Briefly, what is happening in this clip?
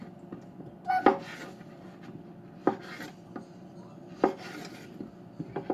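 Kitchen knives cutting strawberries on a wooden cutting board.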